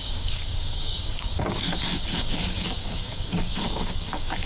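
A fillet knife cutting and scraping along a catfish's spine, heard as irregular small clicks and scrapes. Under it runs a steady high hiss of insects.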